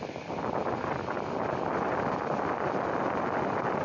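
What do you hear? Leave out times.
Wind buffeting the microphone: a loud, continuous rushing noise that swells and dips irregularly, over the wash of breaking ocean surf.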